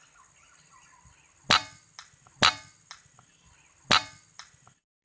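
Three sharp air-rifle shots, the second under a second after the first and the third about a second and a half later, each followed about half a second later by a much fainter click.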